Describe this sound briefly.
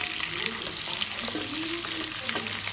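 Chicken pieces and sliced onion sizzling and crackling in hot oil in a kadai, stirred with a wooden spatula that scrapes and knocks against the pan.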